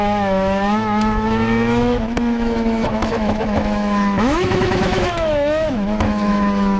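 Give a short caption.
Yamaha XJ6's 600 cc inline-four running loud through a bare exhaust pipe with no silencer, ridden on the road.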